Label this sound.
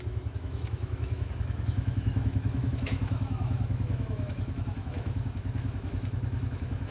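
engine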